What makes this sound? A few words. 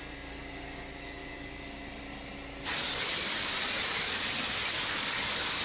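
hopper gun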